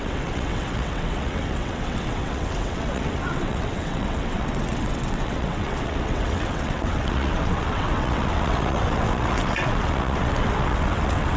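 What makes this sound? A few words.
traffic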